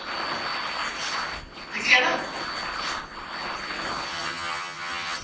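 Whiteboard duster wiping across a whiteboard in a series of rubbing strokes, with a short pitched sound a little over one and a half seconds in.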